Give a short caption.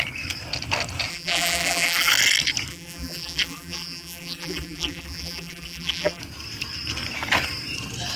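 Tortoises feeding from a tray of grated butternut and pumpkin.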